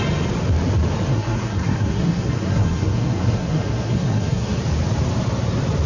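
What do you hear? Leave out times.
Steady low rumble of road traffic.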